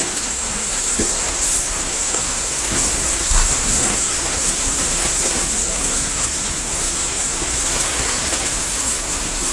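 Steady rain from a severe storm falling, with a brief low thump about three seconds in.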